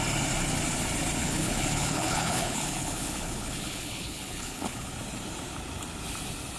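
Heavily loaded lorry's diesel engine running under load as the truck creeps forward, easing off about two and a half seconds in. A single short knock about four and a half seconds in.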